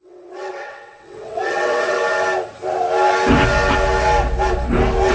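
Steam locomotive whistle sounding a series of long, chord-like blasts; the first is faint and the later ones louder. A low rumble joins about halfway through.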